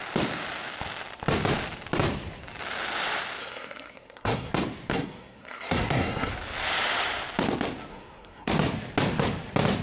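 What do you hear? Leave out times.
Aerial firework shells bursting in quick succession: sharp bangs with a hissing haze between them.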